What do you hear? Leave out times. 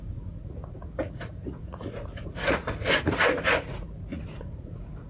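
Backyard hens in the coop.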